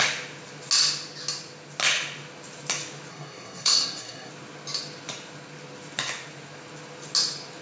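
About ten sharp metallic clinks against a stainless steel bowl, roughly one a second, each ringing briefly, the loudest about half a second in. They come from hands working a zucchini over a bowl of rice filling while stuffing it. A faint steady hum runs underneath.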